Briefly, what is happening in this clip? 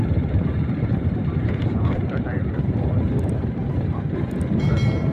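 Heavy wind buffeting on the microphone over the steady rumble of a motorcycle and its tyres riding along a road.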